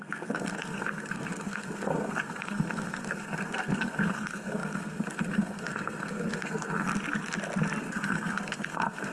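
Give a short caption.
Underwater sound picked up by a camera below the surface: a steady, muffled water noise with many scattered sharp clicks and crackles.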